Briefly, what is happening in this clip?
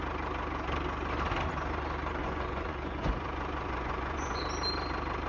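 Tractor engine idling steadily, with a few faint high chirps and occasional light clicks.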